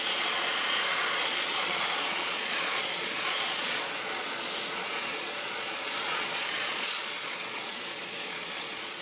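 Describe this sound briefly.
Old vacuum cleaner's motor spinning up to speed.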